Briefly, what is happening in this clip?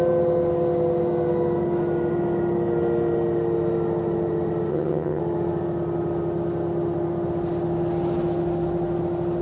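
New Flyer DE40LF hybrid bus running under way: the Cummins ISL diesel gives a steady hum, and the electric whine of the Allison EP40 hybrid drive glides up and down in pitch with the bus's speed. A few brief knocks and rattles come through.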